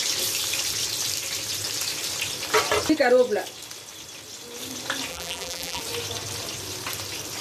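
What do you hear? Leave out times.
Sliced onions frying in a large metal pot of hot oil, foaming and sizzling steadily, while a metal ladle stirs and scrapes against the pot.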